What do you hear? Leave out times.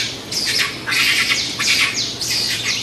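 High-pitched chirping in a steady, even rhythm.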